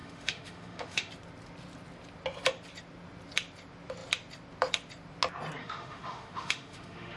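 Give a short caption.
Wooden spatula and kitchen scissors clicking and scraping against a nonstick wok as tofu and chicken breast fry with a light sizzle.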